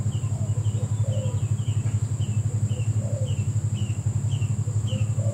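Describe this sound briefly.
Ambient insects and birds: a steady high insect buzz over a low steady hum.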